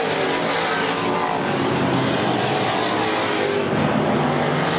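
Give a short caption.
Several dirt-track stock car engines at racing speed, their pitch rising and falling over and over as the cars accelerate down the straights and lift for the turns.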